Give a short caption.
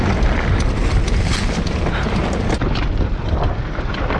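Wind rushing over the microphone and the rumble of mountain-bike tyres rolling fast on a dirt trail, with frequent sharp clicks and rattles from the bike.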